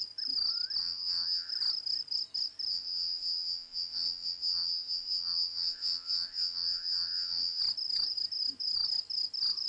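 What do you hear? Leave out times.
Night insects chorusing in a steady, high, fast-pulsing trill.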